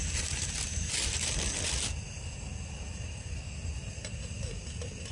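Plastic noodle packet crinkling for about two seconds, then a steady high insect drone with a couple of light clicks near the end.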